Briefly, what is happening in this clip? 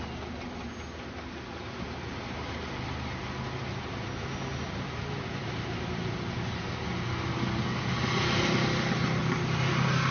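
A line of Alfa Romeo Spider convertibles driving slowly past one after another, engines running at low speed.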